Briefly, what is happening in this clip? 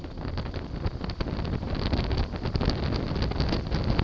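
Airflow buffeting the microphone of an action camera mounted outside a Mooney light aircraft's tail in flight: a constant rushing wind noise with many small crackles.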